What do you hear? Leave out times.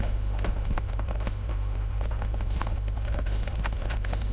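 Stylus tapping and scratching on a pen tablet as numbers are handwritten: short, irregular clicks at an uneven pace over a steady low hum.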